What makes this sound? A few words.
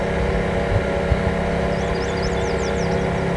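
RC boat motor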